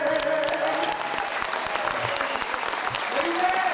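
Concert audience applauding, a dense, steady clatter of hand claps. A held sung note dies away about a second in.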